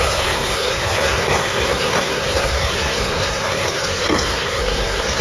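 Puri frying in hot oil in a pan: a faint, steady sizzle and bubbling, with a light tap of a utensil about four seconds in.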